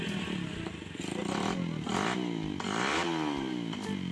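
Suzuki Raider 150's single-cylinder engine, running through a 30 mm Nibbi carburetor and a DBS exhaust with the silencer removed, revved while standing. It runs steadily at first, then the revs climb and fall back twice in quick throttle blips near the middle.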